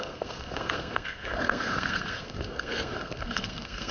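Footsteps on dry forest-floor litter: scattered small crackles and clicks, one sharper click a little before the middle.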